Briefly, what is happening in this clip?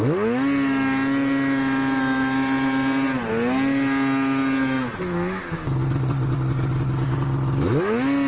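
Polaris Pro RMK 800 two-stroke snowmobile engine with an aftermarket SLP exhaust can, revved hard under load and held at high revs several times, falling back between pulls.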